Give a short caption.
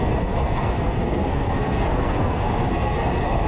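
Passenger train running steadily at speed, heard from an open coach doorway: the continuous rumble and rattle of the coaches' wheels on the track.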